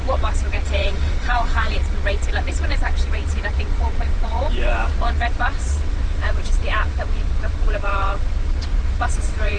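Voices talking over a steady low rumble from the sleeper bus.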